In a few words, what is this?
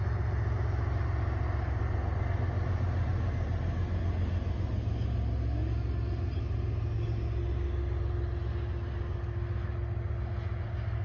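diesel locomotive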